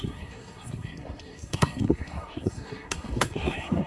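Volleyball rally on grass: several sharp slaps of hands and arms striking the ball, the loudest about two seconds in and again near the end, amid players' shouts and background voices.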